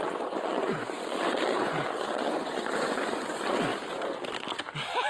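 Sledge sliding and scraping over slushy, churned snow, a steady rough hiss heard from on the sledge. Brief shouts come about four and a half seconds in.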